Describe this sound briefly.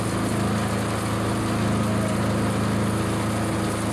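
Multi-purpose chopper/shredder machine running steadily as fibrous material is fed into its hopper: a continuous motor hum with a higher whir over the dense noise of the material being shredded.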